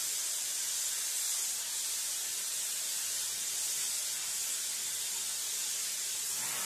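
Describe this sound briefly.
Water spraying steadily from a handheld sink spray nozzle onto a print in a stainless-steel sink, rinsing excess oil paint off a gumoil print.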